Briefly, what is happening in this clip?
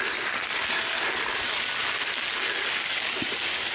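Steady crackling hiss of mountain bike tyres rolling up a dirt fire road on a climb.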